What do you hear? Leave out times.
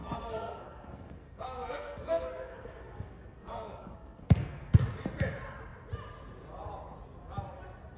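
A football being kicked on artificial turf in a large indoor hall: several sharp thuds.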